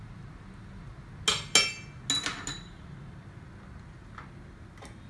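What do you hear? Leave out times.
Chopsticks and a small ceramic bowl clinking against each other and the table as they are handled: a couple of light taps.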